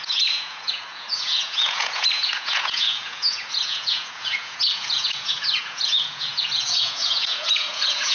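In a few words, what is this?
birds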